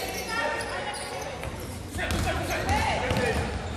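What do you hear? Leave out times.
Basketball being dribbled and bounced on an indoor court, a run of sharp knocks echoing in a large hall, with players and spectators calling out.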